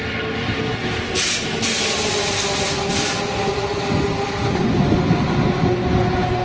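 A steady mechanical drone in a race-car pit garage, broken by two bursts of compressed-air hiss, the first about one and a half seconds in and lasting over a second, the second shorter, from the pneumatic air lines and tools used to work on the car's wheels.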